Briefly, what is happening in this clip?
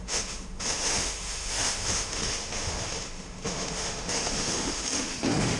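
Plastic trash bags crinkling and rustling as they are handled and pushed aside.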